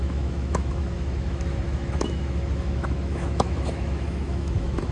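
Tennis balls struck by rackets in a rally, sharp pops about every second and a half, the loudest about halfway through, with a steady low hum underneath.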